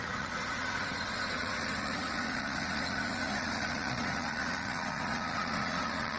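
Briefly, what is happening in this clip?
Kubota compact tractor's diesel engine running steadily at an even speed, growing gradually louder as the tractor draws nearer.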